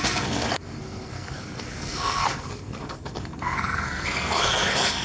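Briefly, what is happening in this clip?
Losi Mini-T 2.0 Brushless RC truck driving on dirt: its electric motor whine rises and falls in pitch as it speeds up and slows down, over the noise of the tyres on the dirt.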